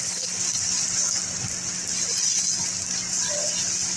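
Beaten eggs sizzling in hot oil in a nonstick frying pan as a spatula stirs them: a steady high hiss.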